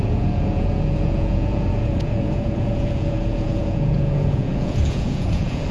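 Scania K230UB city bus under way, heard from inside the passenger cabin: its five-cylinder diesel engine and drivetrain give a steady low rumble with a faint steady whine over it. The sound swells slightly about four to five seconds in.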